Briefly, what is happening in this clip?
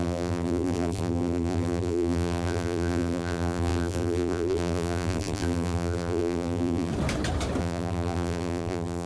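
A flock of domestic pigeons cooing continuously, many low warbling coos overlapping. A few sharp knocks break in now and then.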